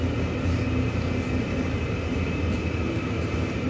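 Interior of a MAZ-216 articulated city bus driving along: a steady low engine and road rumble with a faint high whine over it.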